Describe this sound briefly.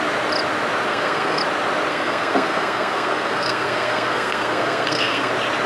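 Steady outdoor background hiss.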